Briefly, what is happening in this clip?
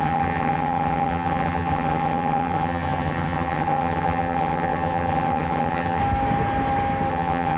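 WDP4D diesel locomotive's horn blowing a series of long blasts.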